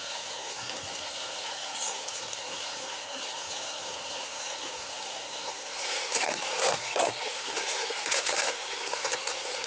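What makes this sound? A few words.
dog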